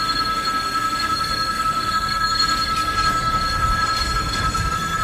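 Railway level-crossing warning bell ringing continuously and evenly, sounding while the barriers are down as a train approaches. A low rumble runs underneath.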